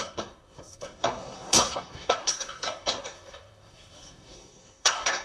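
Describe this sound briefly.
Heavy steel parts of a shop press clanking and knocking as its bed, plates and pins are shifted and set in place. There are a dozen or so separate irregular clanks.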